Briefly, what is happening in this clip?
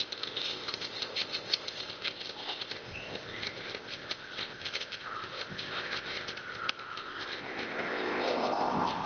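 A recumbent bicycle rolling along a rough asphalt trail, heard as a steady hiss with fine crackling on a rider-worn earpiece microphone.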